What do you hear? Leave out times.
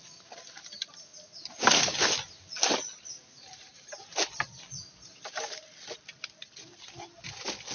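Cut wooden branches being handled and packed into a woven plastic sack.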